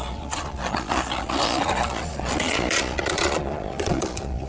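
Cardboard laptop box being opened: the lid and its tuck flap scraping and rubbing against the box as they are pulled free, with several sharp cardboard taps and knocks in the second half.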